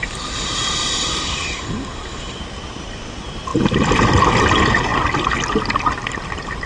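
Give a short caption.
A scuba diver breathing through a regulator underwater.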